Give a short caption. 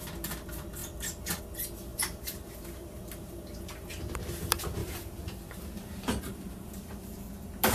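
Countertop blender motor running steadily at a single speed, blending chopped asparagus in water.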